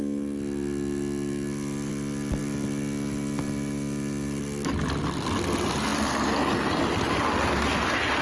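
Steady electrical hum from the model layout with a single sharp click partway through, then, about five seconds in, a model train pulls away: the electric motor and metal wheels rumble on the track, growing louder as the class 47 model diesel draws its coaches past.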